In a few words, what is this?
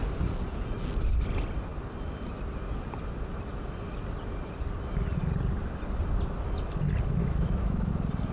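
lion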